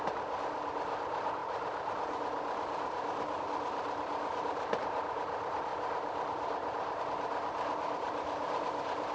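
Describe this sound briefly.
Metre-gauge electric passenger train running steadily, with a constant hum of several steady tones over the rolling noise.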